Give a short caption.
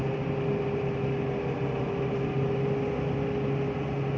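Tractor engine running steadily under load while pushing a front snow plow, heard from inside the cab.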